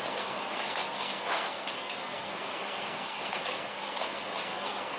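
Heavy rain falling as a steady hiss, with a few faint drips or taps and a faint steady low hum underneath.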